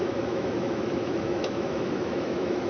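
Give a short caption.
Steady hum of a ventilation fan on a pathology grossing bench.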